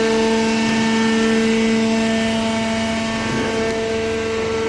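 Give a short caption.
Hydraulic baler running: its electric motor and hydraulic pump give a steady hum with a pump whine, and some higher overtones come and go.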